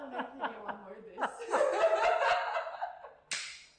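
Two people laughing hard, first in quick rhythmic bursts, then a louder, high-pitched woman's laugh. The laughter ends in a single sharp hand clap near the end.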